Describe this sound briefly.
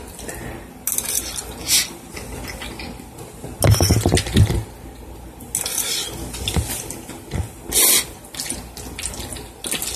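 Eating sounds from someone wolfing down macaroni and cheese: wet chewing and mouth smacking, with a metal fork clinking and scraping against the bowl.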